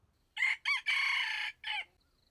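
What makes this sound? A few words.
rooster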